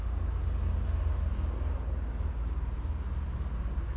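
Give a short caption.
A steady low rumble of road traffic.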